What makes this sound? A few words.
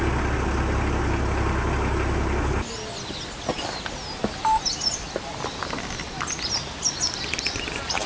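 birds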